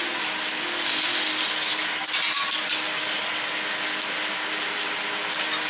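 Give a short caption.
King prawns and butter sizzling on a hot steel teppanyaki griddle, with the scrape and clink of a metal spatula and fork moving them across the plate.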